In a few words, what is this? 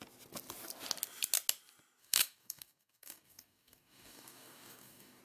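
shrink-wrap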